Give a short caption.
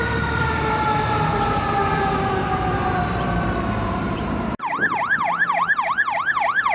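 Fire engine siren sounding on a passing engine: it winds up, slowly coasts down in pitch, and is revved up again several times.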